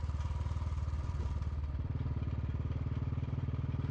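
Motorcycle engine running steadily, heard on board while riding a gravel road. Its note eases off about a quarter-second in and picks up again about two seconds in.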